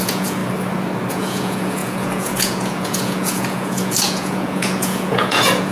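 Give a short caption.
Construction paper rustling and creasing as it is folded by hand.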